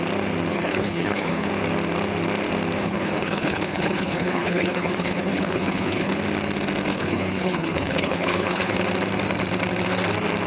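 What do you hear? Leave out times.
Quadcopter's electric motors and propellers humming steadily, heard from a camera mounted on the craft. Several pitches shift up and down a little as the motor speeds change, over a thin high whine.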